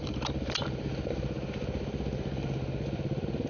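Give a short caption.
Dirt bike engines running at low speed on a rough forest trail, swelling now and then as the throttle is opened.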